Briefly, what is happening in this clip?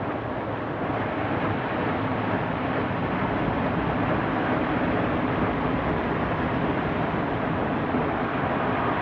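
Kärcher automatic car wash heard from inside the car: water spraying onto the glass and body while the wash machinery runs.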